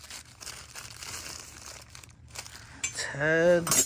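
Rummaging through a box of solid brass belt buckles: crinkling of packaging with light clinks of the metal buckles.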